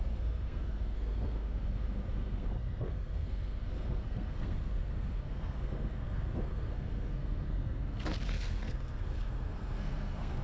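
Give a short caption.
A car driving slowly on snow-covered streets: a steady low rumble of engine and tyres on packed snow.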